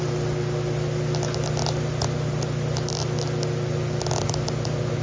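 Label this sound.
hum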